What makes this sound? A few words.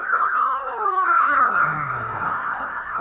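voice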